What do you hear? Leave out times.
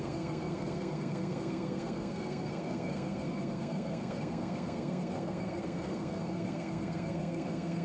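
Airbus A320 jet airliner heard close by at its stand: a steady high turbine whine with several sharp tones over a strong low hum, unchanging throughout.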